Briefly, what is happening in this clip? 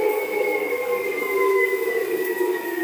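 Seibu 2000 series electric train running, its traction-motor whine falling steadily in pitch as the train slows.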